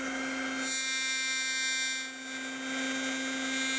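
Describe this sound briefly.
Table-mounted router running at full speed with a steady high whine, its Wood River 45-degree lock miter bit cutting the profile into the edge of a poplar board as it is pushed along the fence.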